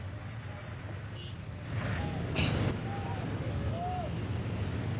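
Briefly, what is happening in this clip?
Congested city street traffic.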